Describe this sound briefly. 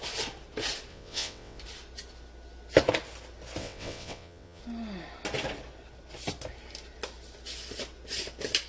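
Kitchen items being handled on a counter: irregular clicks, taps and rustles.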